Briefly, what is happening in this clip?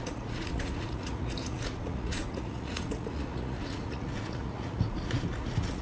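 Close-mic chewing of raw red onion and a mouthful of ground beef with farinha: irregular crisp crunching clicks over a steady low hum.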